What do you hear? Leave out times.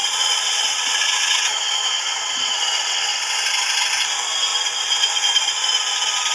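Athearn HO-scale rotary snowplow model running on the track: its small electric motor and rubber-belt drive turning the rotor with a steady rattling whir while it is run in, along with the DCC sound decoder's engine sound from its tiny speaker.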